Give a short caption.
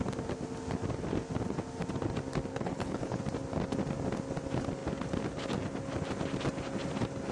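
Small motorboat's engine running steadily under way.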